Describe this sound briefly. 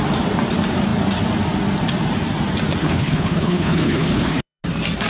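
Steady outdoor background rumble and hiss with a few faint clicks.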